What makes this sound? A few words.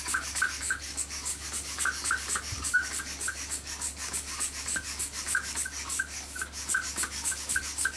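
cat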